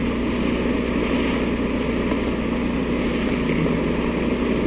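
Steady hiss and low hum of an old 1950s recording during a pause in speech, with no other distinct sound.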